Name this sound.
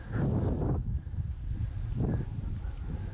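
wind noise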